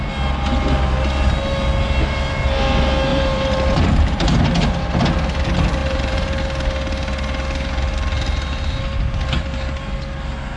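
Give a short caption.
ASV RT40 compact track loader's diesel engine running steadily with a constant whine while the machine pushes dirt with its bucket.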